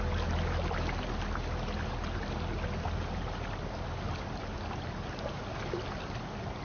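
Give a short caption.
Waterfall water rushing and splashing in a steady, even wash.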